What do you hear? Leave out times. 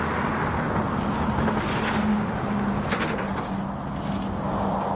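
Jet airliner engines running, a steady rushing noise with a low, even hum underneath.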